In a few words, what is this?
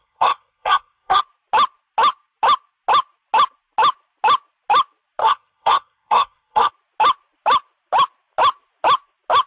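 waterhen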